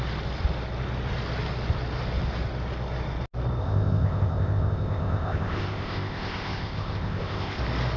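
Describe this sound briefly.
Sailing yacht's inboard diesel engine running steadily under motor, a low even drone with water and wind rushing past the hull and microphone.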